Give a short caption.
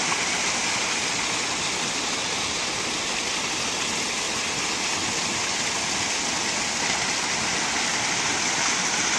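Small waterfall cascading between rocks: a steady, unbroken rush of falling water.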